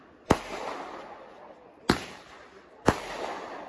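Consumer aerial fireworks bursting overhead: three loud bangs, the second about a second and a half after the first and the third a second later, each trailing off over about a second.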